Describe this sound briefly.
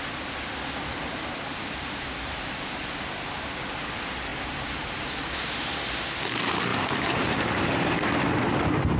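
Steady hiss of rain.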